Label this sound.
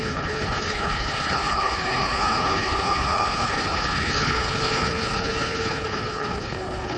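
race car engine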